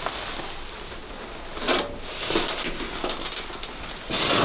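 Shoes scuffing and scraping on a gritty concrete floor and loose rusted metal floor plates, with a few light taps, and a louder rough scrape near the end.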